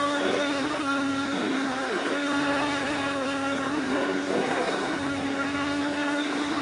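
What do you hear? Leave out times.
Hoover self-propelled upright vacuum cleaner running steadily as it is pushed back and forth over a rug.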